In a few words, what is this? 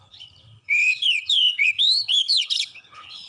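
magpie-robin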